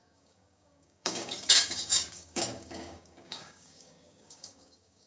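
Steel utensils clattering: a metal spatula scraping and knocking against a steel kadhai and steel plate while sticky almond, sesame and jaggery mixture is scooped out. The clatter starts about a second in and runs for about two seconds, then a few lighter clinks follow.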